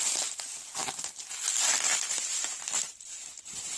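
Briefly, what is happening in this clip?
Packaging being handled and opened: plastic bubble wrap crinkling and rustling, and a taped cardboard box being cut and pulled open, with tearing sounds.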